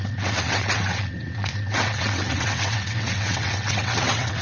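Plastic bubble wrap crinkling and crackling in irregular bursts as it is handled, over a steady low electrical hum.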